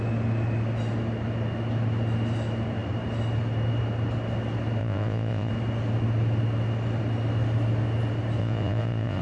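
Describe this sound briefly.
New York City subway train running.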